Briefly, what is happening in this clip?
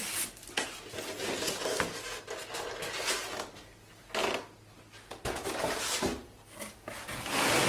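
Cardboard box and paper packing being handled: uneven bursts of rustling, rubbing and scraping, ending in a longer, louder scraping rush.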